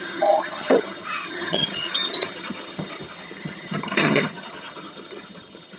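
A dog panting quietly, with a few soft knocks, a few brief high tones about two seconds in, and a short louder burst a little after four seconds.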